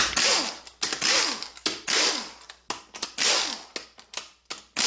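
A string of loud, sharp metallic clacks, each with a short ringing tail: a hand-held power tool with a 10 mm socket spinning out the bolts on a 4T65E automatic transmission's valve body, the tool and bolts knocking against the aluminium housing.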